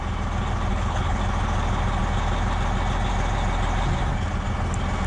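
Semi tractor's diesel engine running steadily, a little louder as the truck pulls ahead against the just-coupled trailer to test that the fifth wheel has locked on the kingpin.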